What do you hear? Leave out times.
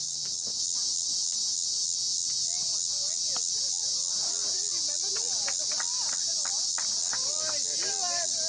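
Steady, high-pitched insect chorus with a fast, even pulsing texture.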